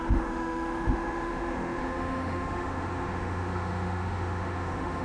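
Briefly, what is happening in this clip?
Steady background hum made of several held tones that drift slightly in pitch, picked up by a computer microphone.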